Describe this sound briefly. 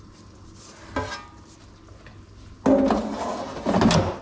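Kitchen handling sounds.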